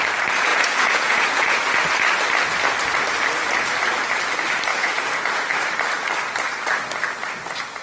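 An audience and the people on stage applauding, many hands clapping together; the applause dies away over the last couple of seconds.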